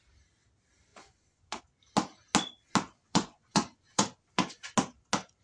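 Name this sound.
reflex ball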